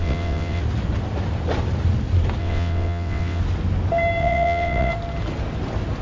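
Choppy lagoon water slapping and splashing against a stone quay and moored gondolas, with wind rumbling on the microphone. About four seconds in, a steady high tone sounds for about a second.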